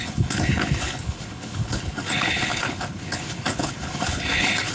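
Irregular small clicks and taps of a seat mounting bolt being lined up and threaded by hand into the seat rail, with two brief rustles.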